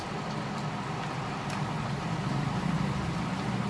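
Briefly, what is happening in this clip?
A steady low mechanical hum, engine-like.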